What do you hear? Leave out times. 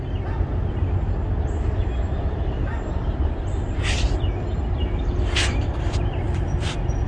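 Birds chirping and calling over a steady low rumble.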